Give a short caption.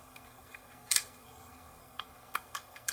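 Small screwdriver driving screws back into a plastic smoke alarm housing: scattered sharp clicks.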